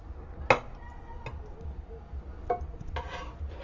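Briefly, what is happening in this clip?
A serving spoon knocking and scraping against a dish as stewed beef is spooned out: a few sharp clicks.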